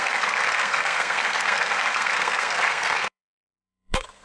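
Crowd applause, a steady dense clapping that cuts off abruptly about three seconds in. After a short silence a sharp click, then a new sound of several gliding tones begins near the end.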